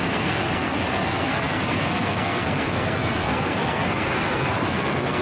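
Steady rush of Dassam Falls, a waterfall pouring over rock ledges.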